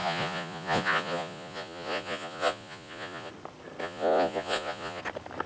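Scissors and a small cardboard box being handled: scattered sharp clicks and faint scraping as the scissor blade is worked under packing tape on the box.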